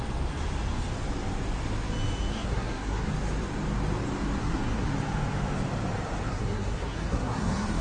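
Steady rumble of road traffic, with a short high beep about two seconds in.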